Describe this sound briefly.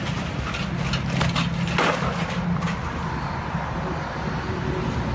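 Tracked excavator's diesel engine running, its note swelling and easing as it works a building down, with crashes of falling wood and metal debris.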